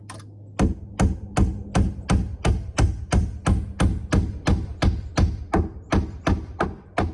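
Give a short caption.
Hammer driving nails into 2x4 lumber.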